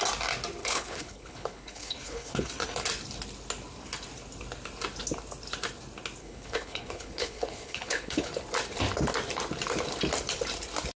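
OXO Good Grips stainless-steel food mill being hand-cranked, its blade scraping over the perforated disc with irregular metallic clicks and knocks as strawberries are pressed through.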